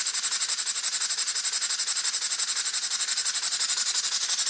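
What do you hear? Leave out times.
Home-built stationary steam engine running fast on compressed air, with a lot of steady exhaust noise: a loud hiss of rapid exhaust puffs from an exhaust port that the builder says should have been larger.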